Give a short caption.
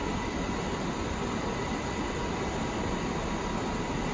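Pittsburgh light rail car running through a subway tunnel, heard from inside at the front: a steady rumble of wheels on rail with a faint, steady high whine.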